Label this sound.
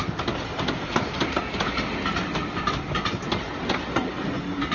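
steam train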